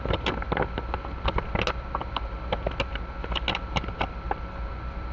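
Paper rustling, with irregular crinkles and light taps, as a photo card is slid into a paper envelope; the handling stops about four and a half seconds in.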